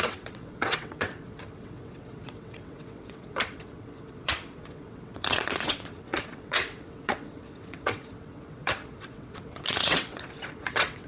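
A miniature tarot deck being shuffled by hand: scattered soft card clicks and snaps, with two longer bursts of shuffling about five and a half and nine and a half seconds in.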